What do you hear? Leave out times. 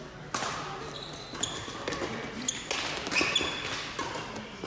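Badminton doubles rally in a large sports hall: sharp, irregular racket strikes on the shuttlecock and players' footwork on the court floor, echoing in the hall.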